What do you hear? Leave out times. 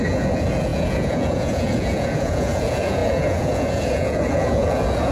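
Freight cars rolling past: a steady rumble and rattle of steel wheels on the rails.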